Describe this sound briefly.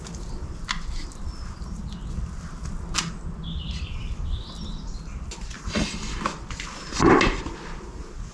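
Spatula scraping thick fruit cake batter out of a stainless steel mixing bowl into paper-lined cake tins, with a few sharp knocks of metal on metal.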